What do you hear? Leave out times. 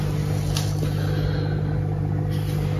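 A steady low mechanical hum, even throughout.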